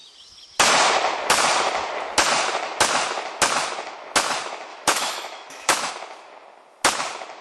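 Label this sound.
gunshot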